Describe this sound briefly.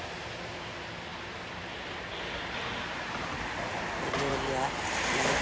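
City street noise: a steady rush of road traffic.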